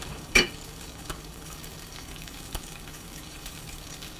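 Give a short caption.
Shrimp cakes frying in a non-stick skillet, giving a faint steady sizzle. Over it come sharp knocks of knife and spoon work on an avocado at a cutting board.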